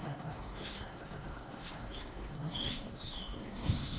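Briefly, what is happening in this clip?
A cricket chirping steadily: a faint, high, evenly pulsing trill.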